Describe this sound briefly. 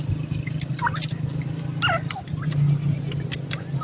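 Grey francolin chicks calling.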